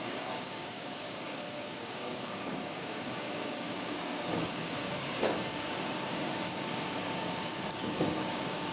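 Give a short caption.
Steady background noise of a large machine shop: a constant hiss with faint humming tones underneath and a few light clicks, with no machine starting or stopping.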